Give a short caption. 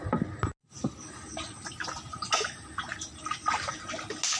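Shallow pond water splashing and sloshing as someone wades through it, with several sharper splashes among the steady lapping.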